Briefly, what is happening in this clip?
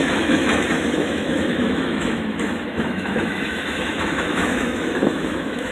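Container train's freight cars rolling past at a grade crossing: a steady rumble of steel wheels on rail, with scattered clicks as the wheels cross rail joints.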